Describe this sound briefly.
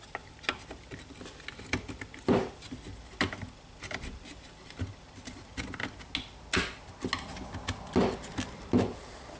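Cordless drill being reassembled by hand: irregular clicks, taps and knocks of hard plastic and metal parts as the gearbox is fitted into the plastic housing and the drill is handled on a wooden table.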